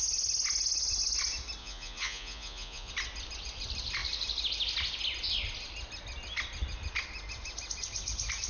late spring forest ambience in Morasko nature reserve. lots of bird activity. nearby a tree with a woodpecker nest full of woodpecker chicks. they make the continuous beeping sound which increases everytime the adult bird comes along with food for the chicks. the whole recording with undergrowth of low freq drone of local traffic.